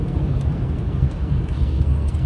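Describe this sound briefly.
Steady low rumble of tyre, road and engine noise heard inside a moving car's cabin at freeway speed.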